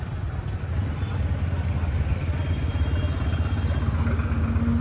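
TVS motorcycle engine running as the bike pulls away and rides off, heard from on the bike, getting a little louder after about a second.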